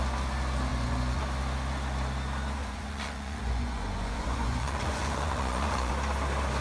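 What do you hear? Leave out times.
Diesel engine of a Komatsu D20P crawler bulldozer running under work.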